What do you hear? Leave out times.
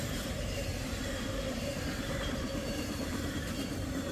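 Double-stack intermodal freight train rolling past: a steady rumble of wheels on the rails with a continuous whine from the wheels squealing, and a few sharp clanks as the cars go by.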